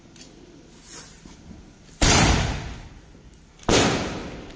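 A ground-lit colour shot firework firing: two loud bangs about a second and a half apart, each fading away over about a second.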